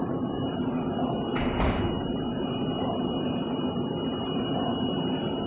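Audley UV 9060 flatbed UV printer running, its print-head carriage and UV curing lamp shuttling across the bed, with a steady high whine over a low hum. A sharp knock sounds about one and a half seconds in.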